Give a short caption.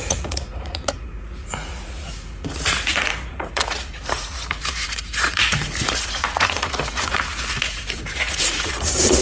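Paper napkin crinkling and rustling as it is handled and laid on the table.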